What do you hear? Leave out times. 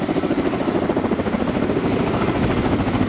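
Kamov Ka-32 coaxial-rotor helicopter running steadily: a rapid rotor chop with a faint steady whine over it.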